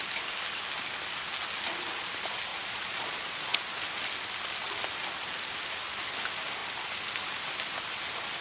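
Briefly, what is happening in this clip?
Steady rain falling, a dense even hiss of drops with now and then a sharper single tick standing out.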